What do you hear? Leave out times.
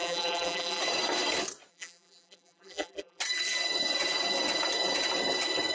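Vintage sliding-spindle bench lathe running on a frequency drive with a steady high whine, a scraper cutting a thread into a spinning wooden workpiece.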